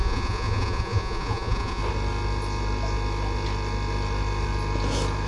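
Steady electrical hum: a low mains-frequency tone with a ladder of fainter steady tones above it, unchanging throughout.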